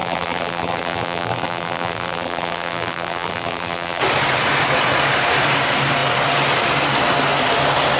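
Several electric model trains running together on a three-track layout: a steady whir of their motors with their wheels rolling along the rails, and a faint low hum underneath.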